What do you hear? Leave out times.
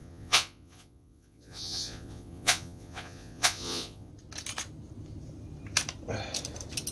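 Hand tools and small chainsaw parts clicking and knocking as the STIHL MS180C chainsaw's carburetor and covers are refitted with a screwdriver: scattered sharp clicks at irregular intervals.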